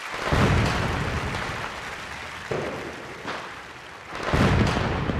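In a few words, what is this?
boom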